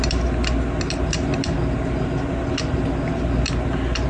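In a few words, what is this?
soldering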